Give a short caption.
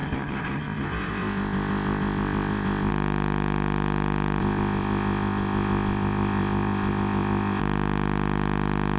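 A steady, unchanging hum with many overtones, strongest in the low range, that holds at one level throughout without a break.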